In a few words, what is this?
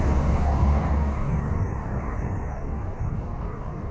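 traffic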